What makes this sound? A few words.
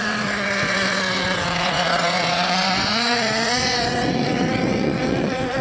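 RC truck engine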